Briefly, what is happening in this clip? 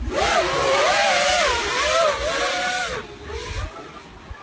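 FPV racing quadcopter with Emax RS2205 brushless motors, its motors and propellers whining. The pitch rises and falls quickly as the throttle changes.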